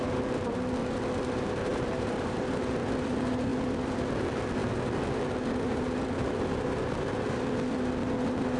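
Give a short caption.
A boat's motor running steadily, heard from on board, with an even, unchanging drone over a hiss of water and wind.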